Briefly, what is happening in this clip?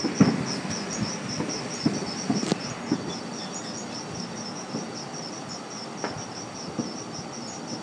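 A cricket chirping steadily in a high, even pulsing rhythm, with scattered distant fireworks going off as bangs and pops.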